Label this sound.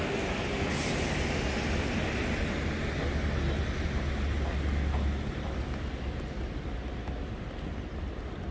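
traffic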